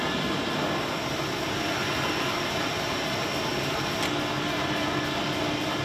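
Steady drone of blacksmith-shop machinery around an air power hammer, with no hammer blows; a faint click about four seconds in.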